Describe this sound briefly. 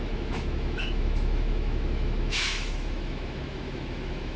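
Inside a stationary Alexander Dennis Enviro400 double-decker bus: a steady low rumble from the bus.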